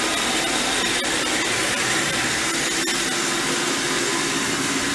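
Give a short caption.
iRobot Roomba 605 robot vacuum running on a hard wooden floor: the steady noise of its vacuum motor and spinning brushes, broken by a few short knocks.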